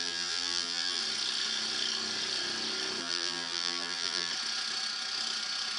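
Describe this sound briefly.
Milling machine spindle running at about 1250 RPM while an insert cutter takes a light, oiled finishing cut across a steel block. A steady machine hum with several steady whining tones.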